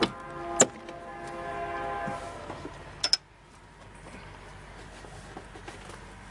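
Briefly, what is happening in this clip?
Kenworth T700 cab door being opened and entered.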